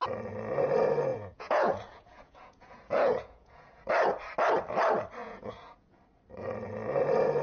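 Dog barking: a longer bark at the start, then several short, sharp barks, and another longer bark near the end.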